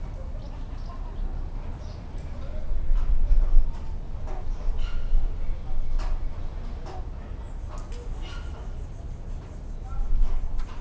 Buzludzha, Bulgaria, inside - Buzludzha, Bulgaria
Inside the monument of Buzludzha, a ruin of socialist architecture, the roof is incomplete, a lot of rubble lay around, swallows made their nests... the recording is rather quiet, the microphones stood on a remote place since the wind was quite heavy in this building on this peak of a mountain
Стара Загора, Бългaрия, 16 July 2019, ~13:00